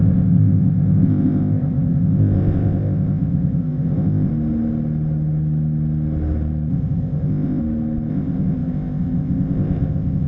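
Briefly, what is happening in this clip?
Propeller engines of a twin-engine Britten-Norman BN-2 Islander droning steadily in cruise, heard from inside the cabin. A slow, regular pulsing runs through the drone.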